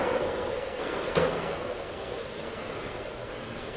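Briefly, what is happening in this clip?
Steady background noise of electric 1/12-scale GT12 RC cars racing on a carpet track in a large hall.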